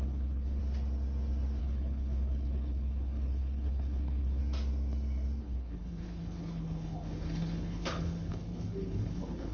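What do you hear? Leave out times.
A 2007 Orion VII 30-foot transit bus's engine running under way, with a steady low rumble.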